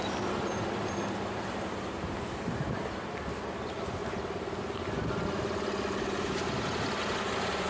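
A vehicle engine idling, a steady low hum with a buzzing tone that comes in about three and a half seconds in and grows slightly louder.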